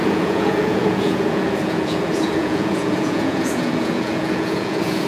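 Cabin noise of a Scania K280UB bus under way: its 9.3-litre five-cylinder Scania DC9 engine and ZF Ecomat automatic gearbox running with a steady hum under road noise, with a few faint ticks and rattles.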